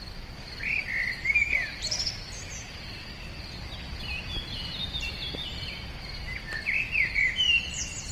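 Birds chirping in the background, in short clusters of high chirps and trills, over a steady high-pitched tone.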